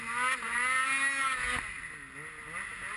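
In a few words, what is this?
snowmobile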